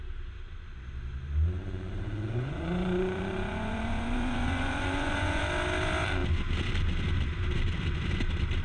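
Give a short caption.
A 3.6-litre VR6 engine through aftermarket Magnaflow mufflers, heard right at the exhaust tip.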